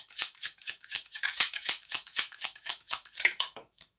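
Tarot deck shuffled by hand: a quick, dense run of card-on-card clicks and rustles lasting about four seconds, ending with one last tap.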